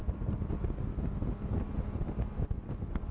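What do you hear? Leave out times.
Race car engine heard from inside the stripped cockpit, over heavy wind and road noise.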